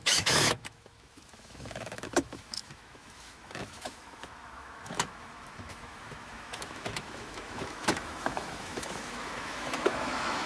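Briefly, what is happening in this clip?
Hand work on a car's plastic interior trim: scattered clicks, knocks and rattles as the center console screws are undone and the plastic console is worked loose.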